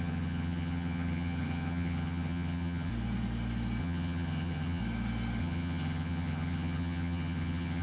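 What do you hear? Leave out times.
Kubota LX2610 compact tractor's three-cylinder diesel engine running at a steady, even speed while the front-loader grapple picks up and lifts three logs.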